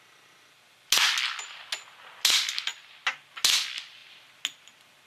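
Three suppressed shots from a Glock 20 10mm pistol fitted with a SilencerCo Hybrid 46 suppressor, firing Ammo Inc. 180-grain full metal jacket rounds. The shots are about a second and a quarter apart, each a sharp report with a short tail, and fainter clinks fall between them. They are really quiet, with no crack of the sound barrier, which the shooter takes as the sign that these rounds are subsonic.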